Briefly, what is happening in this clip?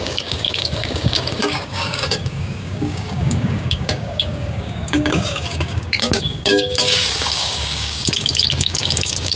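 Egg-battered brinjal pieces sizzling and crackling in hot oil in a metal kadai. A steel spatula scrapes and taps against the pan now and then.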